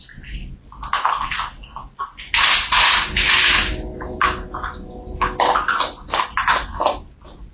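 Baby raccoons eating dry kibble from a metal bowl: irregular crunching and clicking of the pellets and bowl. A louder stretch of scuffling noise comes about two and a half seconds in as they jostle at the bowl.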